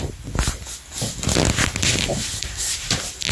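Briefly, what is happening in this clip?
Handling noise: scattered light clicks and rustling as the rifle and camera are moved about on the shooting rest.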